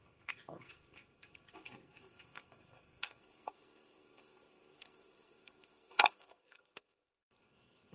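A metal spoon clinking and scraping against a plate and a plastic bowl while eating, over a steady chorus of crickets. A single sharp knock stands out about five and a half seconds in.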